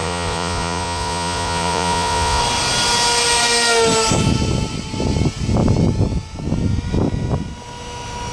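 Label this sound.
RC airplane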